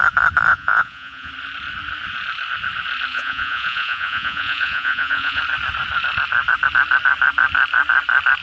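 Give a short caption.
Asian common toad (kodok bangkong) calling with its throat sac puffed out: a long, fast pulsing trill.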